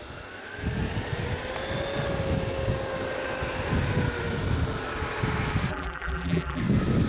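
A vehicle's engine running steadily, its pitch rising slightly and then easing back, over an irregular low rumble that grows loudest near the end.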